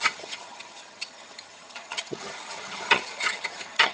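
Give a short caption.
A 3/8-inch-drive ratchet with a 12 mm deep socket clicking as the anti-roll bar bracket bolts are backed out.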